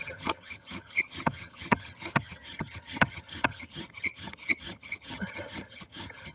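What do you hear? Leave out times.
Bow drill worked hard: a sage spindle grinds in a sage hearth board with quick, even back-and-forth strokes of the bow.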